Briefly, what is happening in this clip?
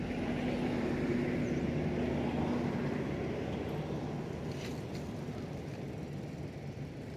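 Engine of a passing motor vehicle.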